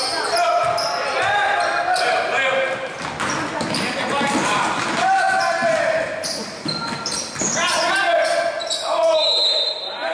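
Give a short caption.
A basketball bouncing on a hardwood gym floor, with many overlapping voices of players, coaches and onlookers calling out, echoing around a large gym.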